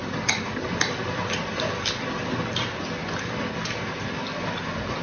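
Someone eating momo dumplings: irregular soft clicks and smacks of chewing, about one or two a second, over a steady low hum.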